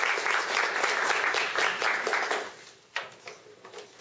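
Audience applauding, dying away about two and a half seconds in, followed by a few scattered knocks and clicks.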